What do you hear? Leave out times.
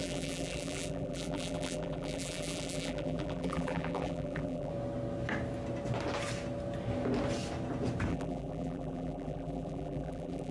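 Pancake batter sizzling in spells on a hot, oiled cast-iron griddle, with a few sharp clinks of utensils against the pan. A steady hum runs underneath.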